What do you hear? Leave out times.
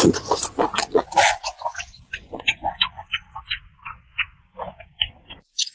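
Close-miked eating of a sesame-sauce braised pork knuckle: a person chewing and biting in quick, irregular bursts.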